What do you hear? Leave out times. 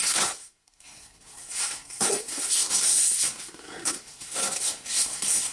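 Handling noise: packaging and small plastic parts rustling and clattering, with the microphone rubbing against fabric.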